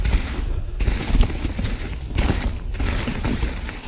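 2019 Santa Cruz Hightower LT mountain bike pedalled hard over a rough, leaf-covered trail: a dense, rapid clatter of knocks and rattles from tyres, chain and frame over a steady low rumble.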